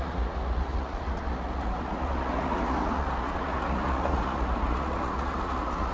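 Steady rushing noise of riding a road bike on asphalt: wind on the camera's microphone with a low rumble, and the hiss of the tyres on the road.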